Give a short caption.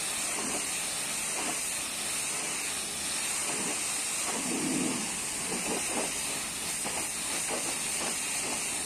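High-pressure washer lance spraying a water jet against a truck trailer's side panels and wheels: a steady hiss.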